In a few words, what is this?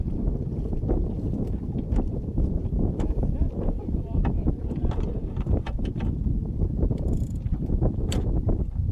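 wind noise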